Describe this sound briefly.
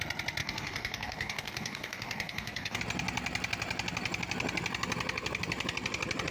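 Tractor diesel engines of a Sonalika 50 and an Eicher 242 pulling hard under heavy load, with a rapid, even thudding exhaust beat.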